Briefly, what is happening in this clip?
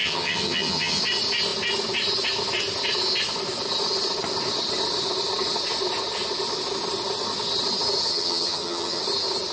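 Chorus of singing insects: a continuous high-pitched, fast-pulsing buzz.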